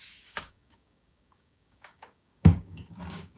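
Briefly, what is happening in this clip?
Steam iron soleplate sliding over a panel of perler beads as they are fused, a steady rubbing hiss in stretches broken by short pauses.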